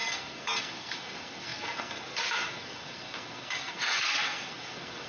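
Bent sheet-metal panel clanking and rattling as it is handled and set into the car's floor for a test fit: several sharp metallic clanks, with a longer, louder rattle about four seconds in.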